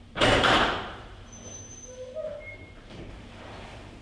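A heavy double door swung shut, landing with two bangs in quick succession about half a second in, then dying away quickly.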